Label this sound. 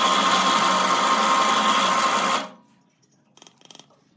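drill press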